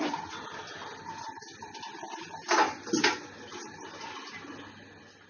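Wort running and dripping out of a lifted brew-in-a-bag grain bag back into the stainless mash pot, a steady trickle with two brief louder surges about two and a half seconds in.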